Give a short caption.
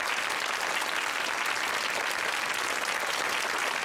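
Studio audience applauding: steady clapping from many hands.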